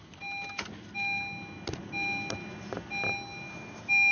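Honda HR-V dashboard warning chime beeping about once a second, each beep a clear tone of about half a second, the engine switched off with the ignition still on. Several sharp clicks fall between the beeps.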